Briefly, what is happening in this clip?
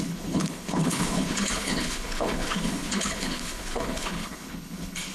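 Hands working the grille and loose body panels of a BMW 507, giving irregular clicks and knocks.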